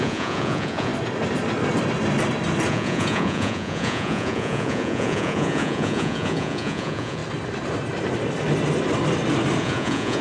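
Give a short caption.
Freight cars of a long mixed freight train (autoracks, boxcars, centerbeam flatcars) rolling past at speed: a steady rumble of steel wheels on rail, with rhythmic clickety-clack.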